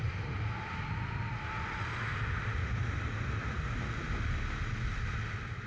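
Wind noise on the camera's microphone in flight: a steady rush of airflow with an irregular low buffeting rumble.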